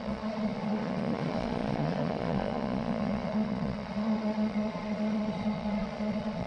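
Freight train of loaded cement tank wagons running through at speed: a steady rumble of wheels on rail with a continuous low hum.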